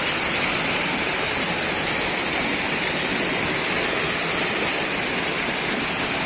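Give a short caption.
Small waterfall on a mountain stream spilling over a rock ledge into a pool: a steady, unbroken rush of falling and splashing water.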